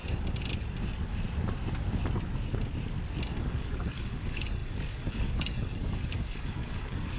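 Steady low wind buffeting on the microphone of a camera riding on a moving bicycle.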